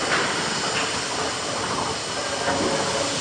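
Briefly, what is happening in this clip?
Kempton's giant triple-expansion steam pumping engine running slowly.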